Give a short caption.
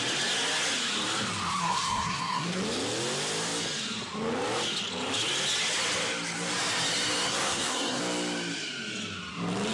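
Ford F100 pickup doing donuts: its engine revs up and down over and over while the rear tyres spin and squeal against the pavement.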